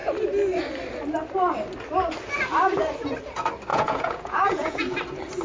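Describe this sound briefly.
Several children's voices chattering and calling out.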